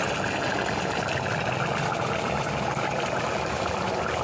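Chicken curry simmering in a kadai over a wood fire: a steady bubbling hiss with scattered small pops.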